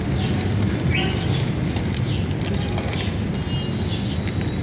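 Small birds chirping in short, falling notes, repeated every half second or so, over a steady low background rumble.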